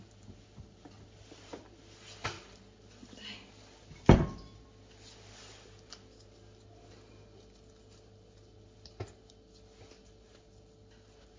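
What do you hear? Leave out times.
A few scattered kitchen knocks and clinks of a cleaver and utensils on a wooden chopping board and a clay pot.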